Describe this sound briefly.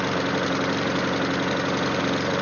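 Walk-behind lawn mower's small four-stroke engine running steadily at speed with its oil- and gas-soaked air filter off.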